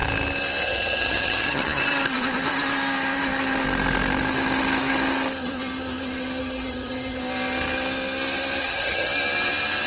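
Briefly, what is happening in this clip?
Radical SR3 race car's motorcycle-derived four-cylinder engine at high revs, heard from the open cockpit with a rush of wind. Its pitch climbs slowly and drops back several times with gear changes.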